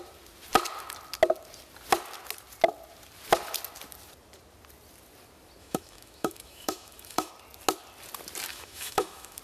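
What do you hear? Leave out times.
Wooden club striking wooden wedges driven into a log, splitting it lengthwise.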